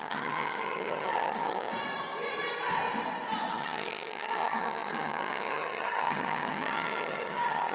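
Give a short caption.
A basketball being dribbled on a wooden gym floor during live play, with voices calling across a large, echoing gym.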